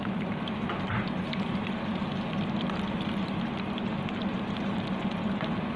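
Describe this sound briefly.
Batter-coated cauliflower florets deep-frying in hot oil: a steady sizzle with scattered sharp pops.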